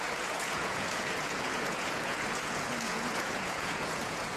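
Steady applause from a large body of parliament members clapping in their seats in a big debating chamber.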